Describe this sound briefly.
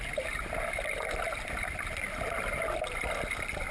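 Muffled underwater sound through a GoPro's waterproof housing held under the surface of a spring.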